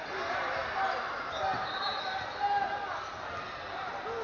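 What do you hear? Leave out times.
Basketball being dribbled on a hardwood gym court, echoing in a large hall, with indistinct voices of players and spectators.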